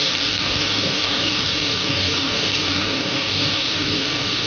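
Sliced courgette sizzling steadily as it fries in oil in a nonstick frying pan, left to brown, with a silicone spatula now and then stirring it in the pan.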